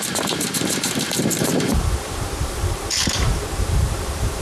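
A ratchet wrench clicking quickly, about ten clicks a second, as a nut is run down onto an electric-fan mounting bolt. It stops about halfway through, and low handling noise follows with one short rustle.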